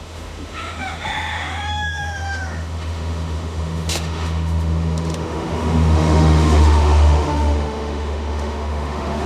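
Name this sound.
rooster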